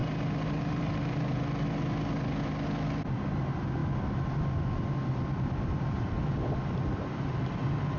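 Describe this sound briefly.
Engines running steadily.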